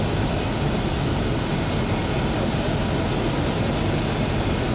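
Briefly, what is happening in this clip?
Steady jet-turbine noise with a thin high whine running through it, unbroken throughout.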